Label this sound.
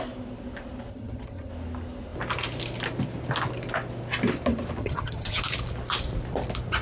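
glassware handling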